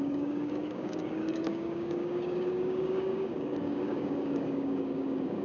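Bus engine and road noise heard from inside the moving bus. The engine's drone rises slowly in pitch as the bus accelerates, breaks off about three seconds in, and comes back lower, as at a gear change.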